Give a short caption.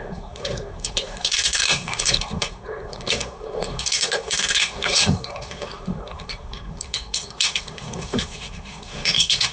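Hand crimping tool clicking in clusters as yellow insulated terminals are crimped onto heavy red cable.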